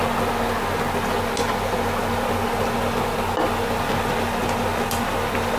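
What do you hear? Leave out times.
A metal ladle taps lightly against a cooking pot as cooked fish is scooped out of simmering broth. There are four short clinks.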